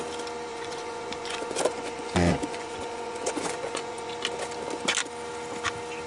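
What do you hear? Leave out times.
Wood lathe.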